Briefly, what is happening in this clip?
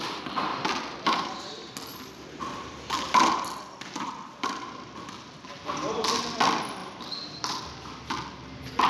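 A frontón ball smacking against the walls and floor of an enclosed court in a rally.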